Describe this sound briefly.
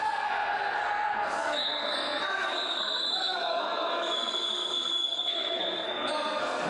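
Indoor basketball game in an echoing gym: a basketball bouncing on the court and players calling out, with short high-pitched tones over the noise.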